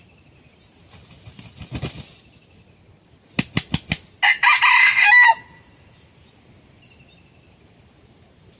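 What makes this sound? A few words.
junglefowl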